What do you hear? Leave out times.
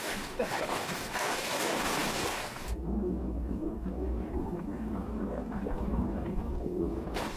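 Two people splashing and thrashing in a pool.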